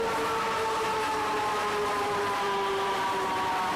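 Euro-Sat indoor roller coaster train running on its track, heard from on board: a loud, steady rolling roar with a whine of several tones that slowly falls in pitch.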